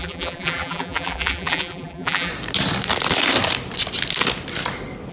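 Foil trading-card pack wrapper crinkling and tearing open, with light rustling as the pack is pulled out; the ripping and crinkling is loudest from about two seconds in for a couple of seconds, then dies down to soft handling of the cards.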